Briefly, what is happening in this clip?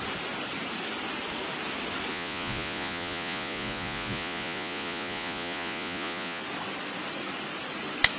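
Steady rushing of a stream.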